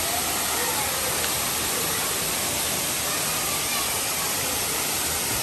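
Steady, even rushing of a tall waterfall pouring into a rock pool.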